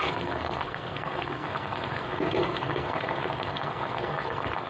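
Thin egg curry gravy bubbling and sizzling in a steel kadai as its water cooks down, with two sharp clicks about two and a half seconds in.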